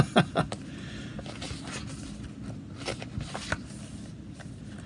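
Pages of a large hardcover book being handled and turned by hand: a few short paper clicks in the first second, then faint scattered rustling.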